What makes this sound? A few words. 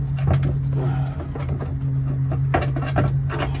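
strut assembly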